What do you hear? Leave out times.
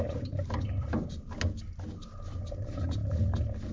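Screwdriver driving in the screws that hold the new plate heat exchanger in a Baxi Main Eco 30 combi boiler: scattered small metal clicks and scrapes.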